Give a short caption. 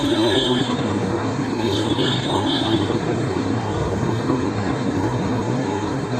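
Steady low rumbling background noise.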